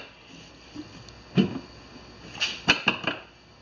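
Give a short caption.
Tire iron working a 15x6 yard tractor tire's bead onto a small steel rim clamped in a vise: irregular metal clanks and knocks as the bar is levered and shifted.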